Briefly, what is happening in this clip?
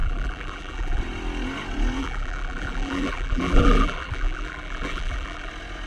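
Honda CR250R two-stroke single-cylinder dirt bike with an aftermarket Pro Circuit exhaust being ridden.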